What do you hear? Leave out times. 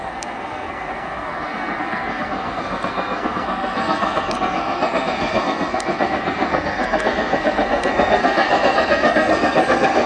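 GWR Manor-class 4-6-0 steam locomotive 7828 Odney Manor working a passenger train.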